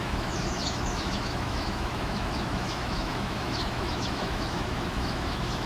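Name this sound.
ambience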